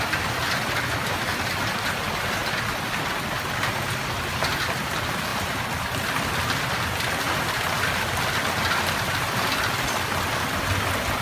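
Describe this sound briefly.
Steady rain falling on flagstone paving and garden plants.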